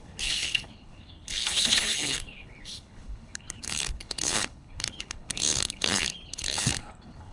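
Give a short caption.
Fishing reel working against a hooked sea trout.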